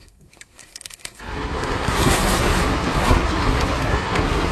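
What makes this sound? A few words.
wind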